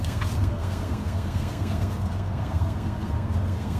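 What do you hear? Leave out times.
Coach bus engine running, a steady low rumble heard from inside the passenger cabin.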